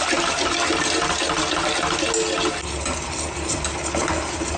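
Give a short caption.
Metal wire whisk stirring a chocolate syrup mixture in a steel pan.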